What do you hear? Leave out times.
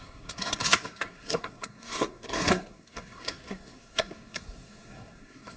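Metal parts of an automatic cattle waterer clicking and rattling as they are fitted by hand into its steel housing during a repair.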